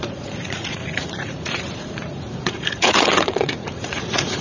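Leaves and dry stems of weeds and vines rustling and crackling as a hand pushes through them, with a louder burst of rustling about three seconds in.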